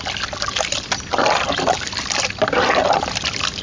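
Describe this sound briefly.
Steel ladle stirring sambar in a metal pot: the thick liquid sloshes and the ladle now and then clicks against the pot's side. The stirring comes in bursts.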